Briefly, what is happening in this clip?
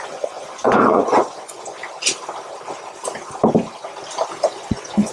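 Irregular clinks and knocks of a spoon against a stainless saucepan and a cooker pot, with wet sounds of tomato sauce being stirred and spooned.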